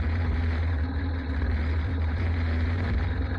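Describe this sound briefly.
Yamaha ATV's single-cylinder four-stroke engine running steadily while riding along a trail, loud and deep, its note shifting slightly a couple of times as the throttle changes.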